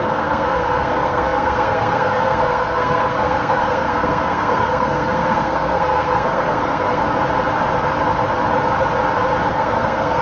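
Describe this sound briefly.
Steady hum of an indoor pool hall.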